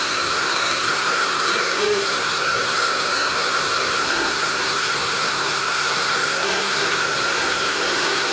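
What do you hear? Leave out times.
Stadium Super Truck's V8 engine heard from inside the cockpit, pulling with its pitch rising slowly and steadily, with a steady high whine alongside it.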